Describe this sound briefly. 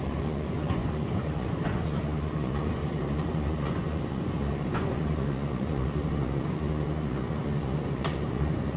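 Indesit IDC8T3 condenser tumble dryer running: a steady hum and rumble from the motor and turning drum, with scattered light clicks.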